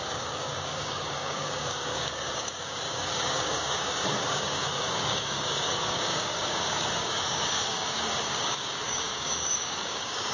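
Heavy rain falling steadily on a flooded street as road traffic passes, with a city bus and then an SUV driving through the standing water.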